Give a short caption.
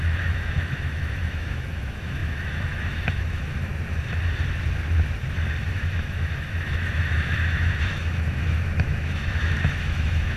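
Motorcycle engine pulling away from a stop, its pitch rising as it accelerates.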